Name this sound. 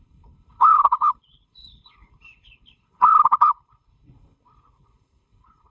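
zebra dove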